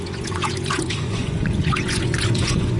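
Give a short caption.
Water sloshing and splashing in a metal basin as hands rub and squeeze pieces of raw pork liver to wash them, with many small splashes and drips.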